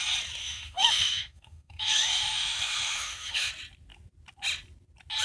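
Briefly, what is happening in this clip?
A small motor on a toy scooter whirring in several bursts with gaps between them. Some bursts start with a rising whine as the motor spins up.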